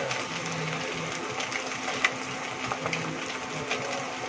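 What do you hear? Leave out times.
An egg frying in hot oil in a kadai.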